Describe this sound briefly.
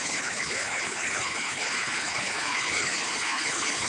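Mountain waterfalls pouring down a rock face.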